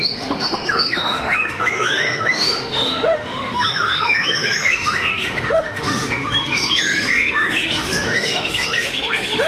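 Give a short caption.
White-rumped shamas singing loud and without pause: a dense tangle of rapid varied whistles, trills and harsher notes, several birds singing over one another.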